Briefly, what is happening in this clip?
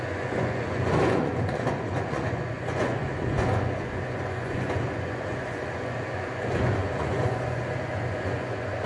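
CNC rack cutting machine running, its cutter cutting teeth into a metal rack bar.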